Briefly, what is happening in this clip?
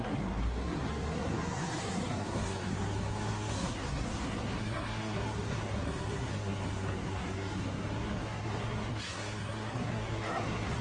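Diesel semi trucks hauling sugarcane trailers drive through the mill yard over a loud, steady industrial din.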